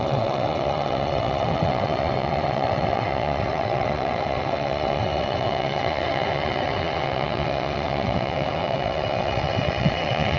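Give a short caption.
Twin-engine jet airliner taxiing onto the runway, its turbofan engines running at low power as a steady rushing noise with a faint high whine.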